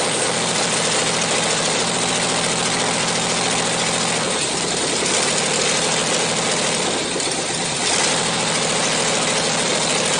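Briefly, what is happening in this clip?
Chevrolet small-block 350 V8 on a test stand firing up.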